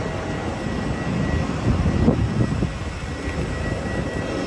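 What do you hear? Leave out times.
Steady roar and rumble of vehicle engines at an airport curb.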